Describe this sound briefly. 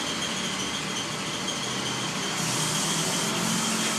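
Compressed-air spray gun hissing steadily while spraying white epoxy primer.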